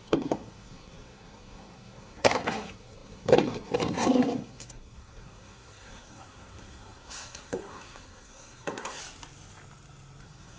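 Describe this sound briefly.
Kitchen utensils and containers being handled beside a pot on the stove: scattered clinks and knocks.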